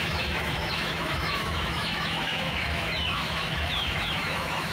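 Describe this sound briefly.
Birds chirping in the background.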